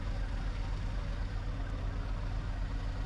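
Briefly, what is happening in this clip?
Scania S770's V8 diesel engine running steadily under load as the 64-tonne truck tries to pull itself out of snow.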